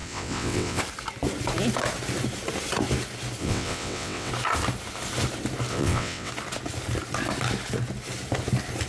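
Hands handling a cardboard trading-card booster box and foil booster packs: irregular light rustles, taps and clicks over a low steady hum.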